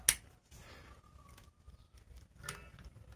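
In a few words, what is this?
impact driver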